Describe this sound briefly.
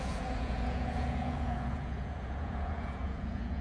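Road traffic: a steady rush of passing cars' tyres and engines with a heavy low rumble.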